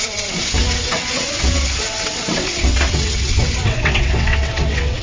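Hot ghee sizzling and spitting in a frying pan as chopped seasoning is dropped in. It is then poured, still sizzling, into dal in a pressure cooker as a tempering.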